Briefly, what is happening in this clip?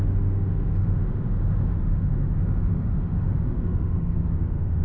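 Mitsubishi Lancer 1.6 (4G18 four-cylinder) car being driven: a steady low rumble of engine and road, with the engine note rising and falling several times as the revs change. A few short sharp clicks or knocks come through now and then.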